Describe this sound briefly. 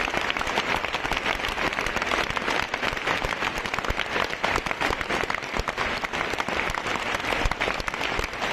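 A large seated audience applauding: dense, steady clapping of many hands that goes on without a break.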